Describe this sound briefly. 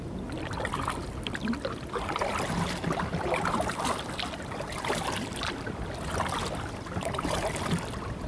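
Double-bladed kayak paddle strokes.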